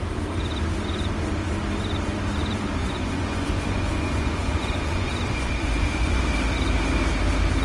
淡水線, New Taipei City - In the next MRT track
Insect sounds, Traffic Sound, MRT trains through, Bicycle sound, In the next MRT track
Zoom H2n MS+XY +Spatial Audio